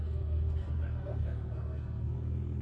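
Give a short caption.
A car engine running close by at low speed.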